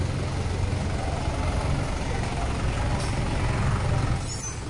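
A motor vehicle engine running steadily nearby, a low rumble, with a brief high-pitched hiss near the end.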